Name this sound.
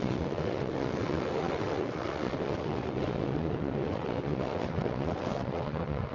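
jet airliner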